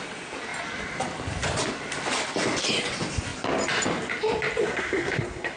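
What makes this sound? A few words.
scooter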